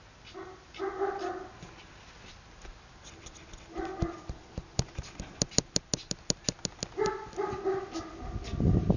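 A dog barking: three short bursts, each a pitched call of a fraction of a second. Between the second and third bursts comes a quick run of about a dozen sharp clicks, roughly six a second.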